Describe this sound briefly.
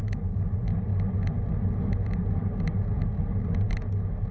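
Wind rushing over a bike-mounted camera's microphone together with road and tyre rumble from a road bicycle riding at race speed, with scattered sharp clicks and knocks from the bike and mount.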